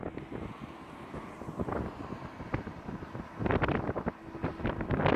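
Wind buffeting the microphone in irregular gusts, a rough rumble that gets louder from about three and a half seconds in.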